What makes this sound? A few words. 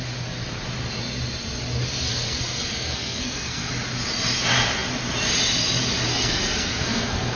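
train horn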